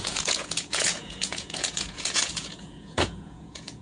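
Packaging crinkling and crackling as it is handled, densest in the first two seconds, with one sharper click about three seconds in.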